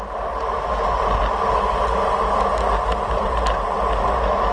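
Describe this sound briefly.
Steady wind rush and road noise on the microphone of a camera mounted on a road bike riding at speed among other racers, with scattered clicks.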